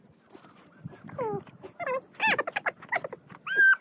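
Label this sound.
dog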